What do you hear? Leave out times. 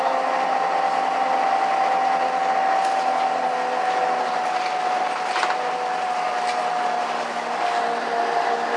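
Mercedes-Benz O530 Citaro city bus heard from inside the passenger cabin: a steady drivetrain hum with two whining tones that slowly drift in pitch.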